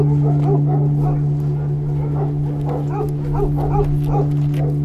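Dogs barking, with short calls several times a second over a steady low hum.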